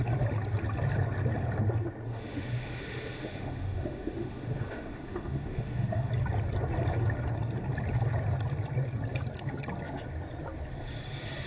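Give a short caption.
Scuba diver breathing through a regulator underwater.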